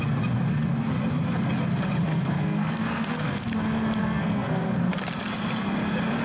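Dirt-track racing buggy's engine running hard under load, pitch wavering as it accelerates and lifts. Flying mud and grit clatter against the car.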